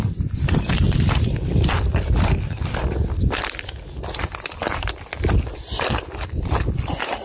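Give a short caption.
Footsteps crunching over loose stones at an uneven walking pace, over a low, fluctuating rumble.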